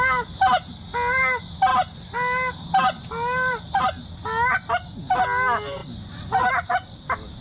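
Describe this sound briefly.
Canada geese honking and clucking in quick, overlapping series of short calls, each rising and falling in pitch, over a steady high-pitched drone.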